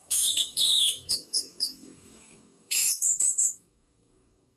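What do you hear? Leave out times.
Orange-headed thrush singing.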